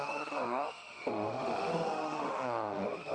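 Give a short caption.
Cordless drill mixing groundbait in a plastic bucket.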